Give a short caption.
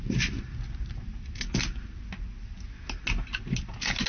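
Plastic wrap and foil of an LOL Surprise ball crinkling and tearing as it is peeled open by hand. It comes in irregular bursts.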